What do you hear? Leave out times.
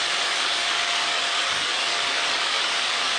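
Water-cooled diamond saw blade of an SYQ-600 manual stone cutting machine running steadily as it cuts through a stone slab.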